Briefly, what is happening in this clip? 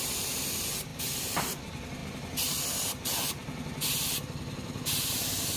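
Air-fed paint spray gun hissing as it sprays paint onto a motorcycle alloy wheel, cutting off briefly and restarting many times as the trigger is released and pulled again.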